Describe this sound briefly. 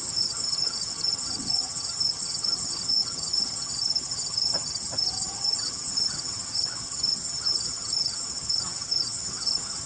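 Insects chirring.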